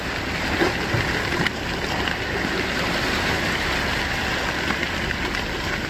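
Sea water washing against shoreline rocks: a steady rushing noise with a few faint clicks.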